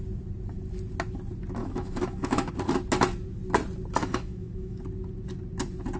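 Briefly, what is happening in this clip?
Screwdriver working the cover screws of an electric valve actuator's plastic housing.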